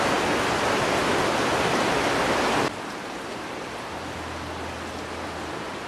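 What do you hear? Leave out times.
Heavy rain falling, a steady dense hiss.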